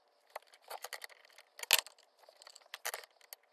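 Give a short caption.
Workshop handling noises: scattered clicks, taps and metal scrapes as a wooden blank and lathe chuck parts are handled.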